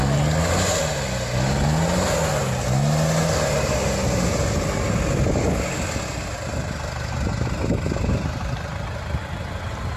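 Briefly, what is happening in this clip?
Off-road pickup truck engine revving hard in repeated rises and falls as the truck drives up a sand hill.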